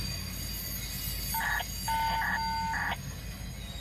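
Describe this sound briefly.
Freight train tank cars rolling slowly past, a steady low rumble of wheels on rail.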